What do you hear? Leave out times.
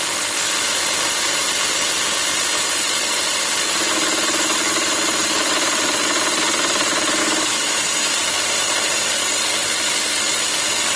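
Electric drill running steadily at constant speed with a thin high whine, spinning a homemade fly cutter on a lathe milling attachment as it mills a flat on a mild steel bar.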